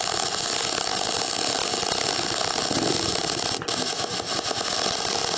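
MIG welding arc on aluminium from a MIG 250E inverter welder: a steady crackling hiss as the aluminium wire feeds into the weld. It breaks off for a moment about three and a half seconds in, then resumes.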